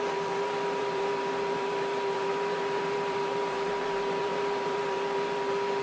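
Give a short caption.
DC TIG welding arc from an EWM Tetrix 300 AC/DC Comfort 2.0 inverter burning on stainless steel at about 120 A, without pulse or filler wire: a steady hiss with a constant buzzing tone.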